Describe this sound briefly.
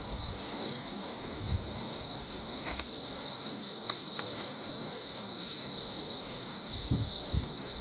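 Steady, high-pitched insect chorus from the surrounding bush.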